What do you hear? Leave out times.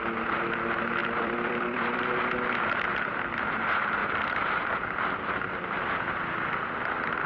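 Motorcycle engine running while riding through traffic, its pitch climbing and settling with speed, over a steady rush of wind and road noise.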